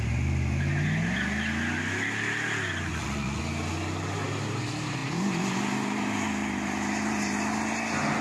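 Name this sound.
car engine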